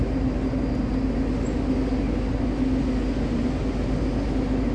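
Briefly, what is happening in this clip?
Steady drone of a moored ship's engines and onboard machinery, a constant low hum with a few unchanging tones.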